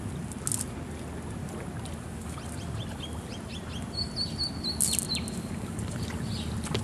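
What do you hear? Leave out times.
Small birds chirping in short runs of high notes over a steady low outdoor rumble, with scattered sharp rustles and ticks from a nylon cast net and grass being handled and walked through.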